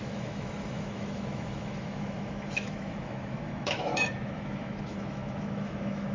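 Wire spider strainer clinking against a plate and the frying pan a few times just past the middle, over a steady hiss with a low hum.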